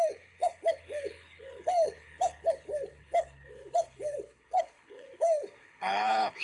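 A man imitating a dove's cooing with his voice: a run of short, low, hooting coos in quick succession, two or three a second. Near the end a longer, fuller vocal call begins.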